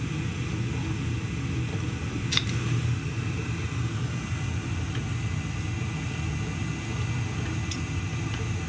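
Gas-fired boiler running with its burners lit, a steady low rumble. There is a sharp click about two and a half seconds in and a fainter one near the end.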